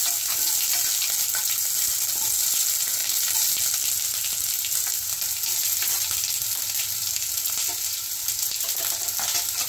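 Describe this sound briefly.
Chopped onion and garlic sizzling steadily in hot sunflower oil in a frying pan while being stirred.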